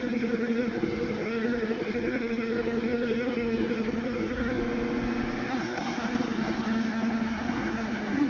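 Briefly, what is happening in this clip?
Drill press motor running with a steady hum as the bit bores through a thick steel plate.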